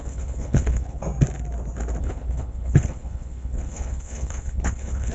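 Wooden tamping sticks packing sawdust substrate into plastic mushroom fruiting bags: about four dull knocks at uneven intervals, with the plastic bag crinkling. A steady low hum runs underneath.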